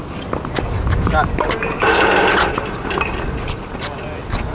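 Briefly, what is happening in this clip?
Tennis being played on an outdoor hard court: short sharp pops of rackets striking the ball and the ball bouncing, with footsteps on the court surface.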